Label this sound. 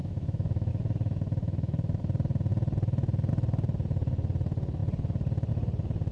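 engine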